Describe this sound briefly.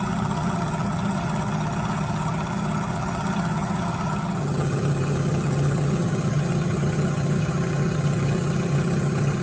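Detroit Diesel 2-71 two-stroke diesel cranking and catching on a cold start, in two loud rhythmic bursts.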